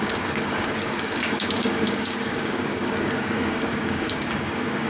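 Spring rolls deep-frying in hot oil in a wok: a steady sizzle with scattered pops and crackles as the rolls are lifted out with a wire skimmer.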